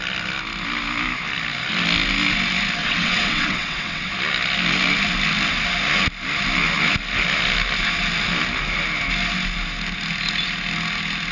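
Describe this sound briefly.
A motocross dirt bike engine heard close up from a camera on the rider's own bike. It revs up and down again and again as the rider works the throttle over the track, over a steady rush of wind, with a few sharp knocks.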